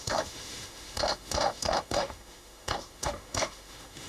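Wooden pestle pounding garlic cloves in a stone mortar, crushing them by hand: about nine sharp knocks in uneven groups of two to four.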